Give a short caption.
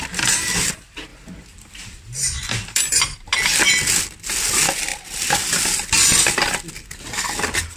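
Hands rummaging through a plastic crate of mixed household goods: things rustling and shifting, with dishes and cutlery clinking and knocking together, in two long spells.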